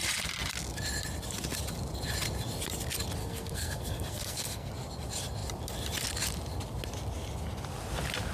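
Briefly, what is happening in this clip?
Wooden toggle stick scraping and clicking against the cord and wooden frame as it is twisted to tighten the windlass cord and tension a homemade bucksaw's blade.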